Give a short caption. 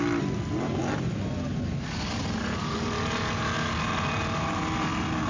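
Lifted mud truck's engine revving hard under load as it churns through a mud pit, the pitch rising and falling with the throttle.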